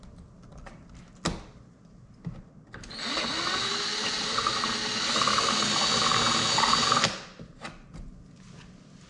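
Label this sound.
power tool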